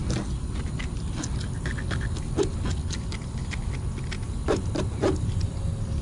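Knife blade scraping the scales off a bluegill against a plastic tabletop: short, irregular scratchy clicks and rasps, a few louder ones about two and a half and five seconds in, over a low steady rumble.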